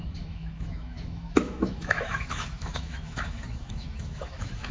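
Bathing sounds from a baby monkey being washed in a ceramic sink: small splashes of soapy water, a brush and hands rubbing wet fur, and light clicks, with one sharp knock about one and a half seconds in, over a low steady hum.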